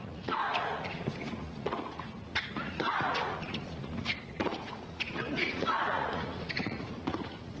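Tennis rally on a hard court: racket strikes on the ball and ball bounces, sharp knocks coming every second or so.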